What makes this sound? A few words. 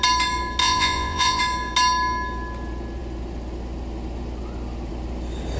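crossing bell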